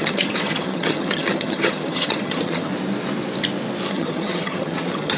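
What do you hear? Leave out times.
A person chewing food close to the microphone, faintly, with scattered soft crunches and mouth clicks.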